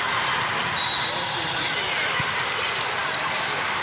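Echoing hubbub of a busy indoor volleyball hall: many voices chattering at once, with scattered thuds of volleyballs being hit and bounced, and a short high squeak about a second in.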